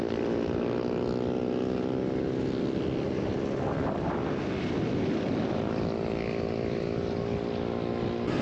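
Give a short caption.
Honda Africa Twin motorcycle engine and exhaust at road speed, its pitch climbing several times as it accelerates, over wind rush.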